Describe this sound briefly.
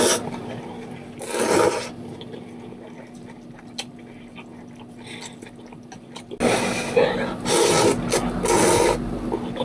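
A person slurping instant ramen noodles in several long, noisy draws, with chewing and small clicks of wooden chopsticks against a stainless steel pan between them. A steady low hum runs underneath.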